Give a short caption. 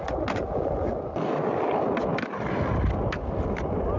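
Skateboard wheels rolling over rough concrete, the rumble stopping and starting as skaters push off and roll out.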